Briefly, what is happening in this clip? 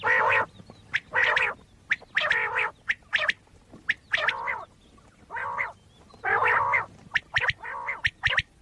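Common quail calling.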